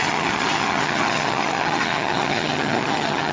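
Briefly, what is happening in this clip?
Airbus A321-231's IAE V2500 turbofans spooling up to takeoff thrust.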